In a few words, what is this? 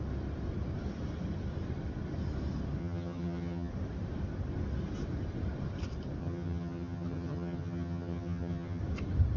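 background rumble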